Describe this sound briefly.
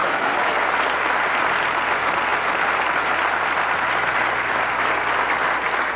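Large audience applauding steadily.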